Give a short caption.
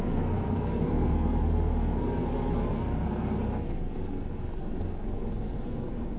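Hino Liesse II (SDG-XZB50M) minibus's diesel engine and five-speed automatic running under way, a steady engine hum.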